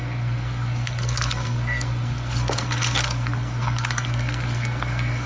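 Plastic wrap on frozen turkey burger patties crinkling in short, scattered crackles as they are handled, over a steady low hum.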